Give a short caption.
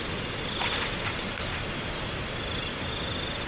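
Insects chirring steadily in high, thin tones.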